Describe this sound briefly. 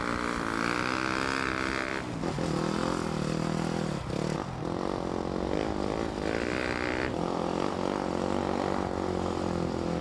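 Dirt bike engines revving and held on the throttle as the bikes are ridden on the back wheel, the engine note rising and falling.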